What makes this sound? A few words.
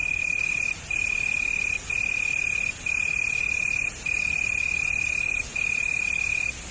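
cricket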